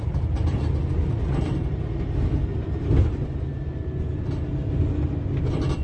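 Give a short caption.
Bus engine drone from inside the passenger saloon.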